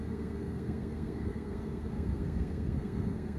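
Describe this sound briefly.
Cummins diesel engine of a Doosan / Ingersoll Rand 12/150 mobile air compressor running steadily just after starting.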